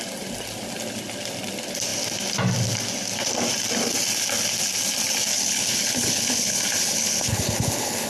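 Minced garlic sizzling in hot oil in a frying pan, stirred with a spatula that scrapes and taps the pan. The sizzle grows louder about one and a half seconds in and eases near the end, where a few knocks of the spatula against the pan come.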